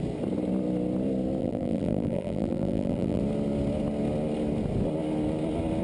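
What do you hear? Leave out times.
Dirt bike engine under way on a trail, heard from the rider's own bike. Its pitch climbs and drops back again and again as the throttle is opened and closed.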